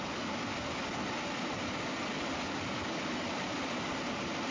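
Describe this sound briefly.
The drying blowers of a WashTec EasyWash portal car wash running at full power, a loud, steady rush of air as the gantry moves over the car.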